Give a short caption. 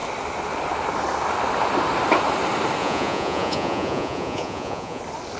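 Storm waves breaking and washing up the shore.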